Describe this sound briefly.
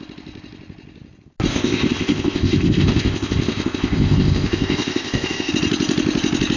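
A small engine running steadily with a rapid, even pulse. The sound fades away to silence.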